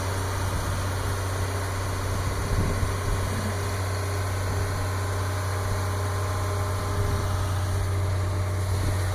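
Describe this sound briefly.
Rotary snow blower truck running steadily, a low engine drone under the even hiss of the blower throwing snow.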